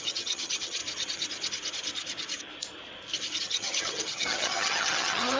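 Wooden hand-drill fire-making: a stick spun between the palms rubs and scrapes against a wooden board in a rapid, even rhythm of about eight strokes a second, pausing briefly about halfway through. A short swooping tone is heard near the end.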